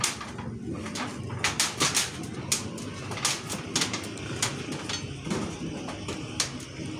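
Hammer striking corrugated iron roofing sheets in a run of sharp metallic knocks, about two to three a second and unevenly spaced, as nails are worked out of the roof.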